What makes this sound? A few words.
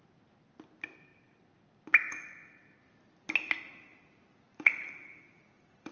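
ping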